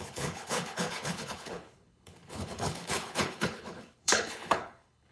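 Serrated bread knife sawing through crusty sourdough bread on a wooden cutting board: rasping back-and-forth strokes in two bouts, followed by two sharp knocks about four seconds in.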